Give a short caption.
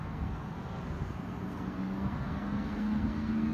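A motor vehicle engine going by.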